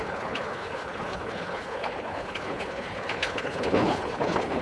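Train running along the track: a steady rumble of wheels on rails with irregular clicks, growing a little louder about three and a half seconds in.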